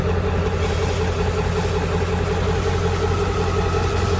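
An engine running steadily at idle: a low, even hum with no change in pitch.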